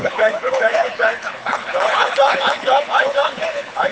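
Voices calling out, mostly unclear words, with two sharp knocks about two seconds in.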